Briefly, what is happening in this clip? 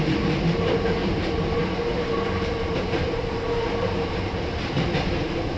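Nose Electric Railway 1700 series electric train running, heard from inside the front car.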